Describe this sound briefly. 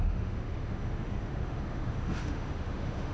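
Car cabin noise as a car rolls slowly onto a ferry's car deck.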